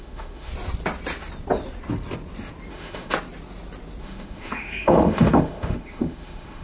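Bamboo and wooden poles knocking and clattering against a concrete parapet wall as they are lifted and laid in place, with the slap of sandal footsteps on the concrete roof. A few scattered knocks, then the loudest clatter of several knocks about five seconds in.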